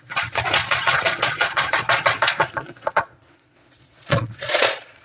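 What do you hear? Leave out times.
Coarse dishwasher salt crystals being poured through a plastic funnel into the dishwasher's water-softener salt reservoir, rattling and clattering as they go in. There are spells of quick, even clicking as the funnel is jiggled up and down to work the large pieces through. The pouring comes in several runs with short pauses.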